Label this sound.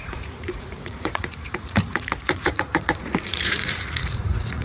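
cat food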